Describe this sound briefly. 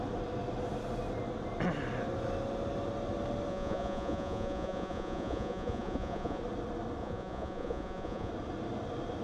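Steady rush of air over a glider's cockpit canopy in flight, with the audio variometer's tone sliding slowly up and down in pitch.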